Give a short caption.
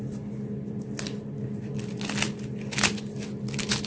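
Crisp, flaky layers of a freshly baked, hand-stretched Turkish börek crackling and crunching as it is pulled and torn apart by hand.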